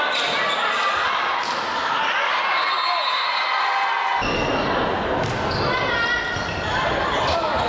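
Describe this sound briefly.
Volleyball rally in an echoing sports hall: sharp smacks of the ball being hit, against a steady background of players and spectators calling out.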